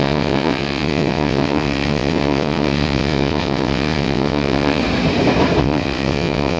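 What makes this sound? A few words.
train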